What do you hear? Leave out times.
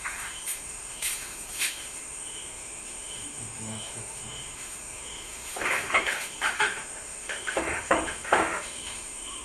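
Pool balls clacking sharply against each other as they are gathered and racked on the table.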